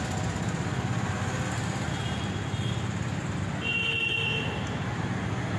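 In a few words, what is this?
background noise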